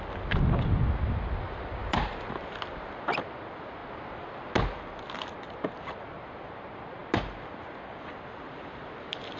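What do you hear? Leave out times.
Homemade axe chopping into a dead conifer trunk.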